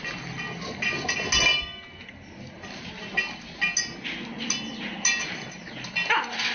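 Dogs eating from stainless-steel bowls on a tiled floor: scattered clicks and one sharp metallic clank of a bowl about one and a half seconds in. Toward the end a dog gives a brief whine.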